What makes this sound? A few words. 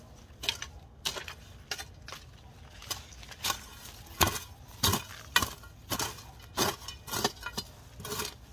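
hoe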